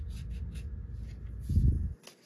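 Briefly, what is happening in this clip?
65 lb pink cardstock being folded and creased by hand along its score lines: small papery crackles and rustles.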